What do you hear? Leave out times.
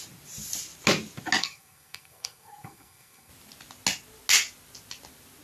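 Sharp clicks and taps from handling the plastic faceplate and circuit board of a car cassette stereo while taking it apart, with a short scraping hiss before the first clicks.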